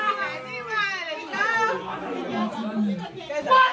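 Several adults talking over one another and laughing, with overlapping voices and no clear words.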